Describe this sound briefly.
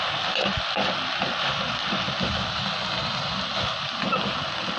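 Tomatoes and leafy greens sizzling as they sauté in a stainless steel pan over a wood fire, stirred with a metal spatula.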